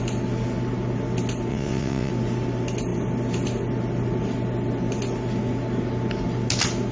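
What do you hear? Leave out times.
A few scattered computer key clicks over a steady low electrical hum.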